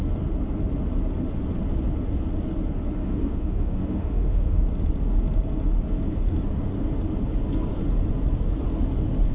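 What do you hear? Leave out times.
A car driving on the road: steady low rumble of tyres and engine heard from inside the cabin.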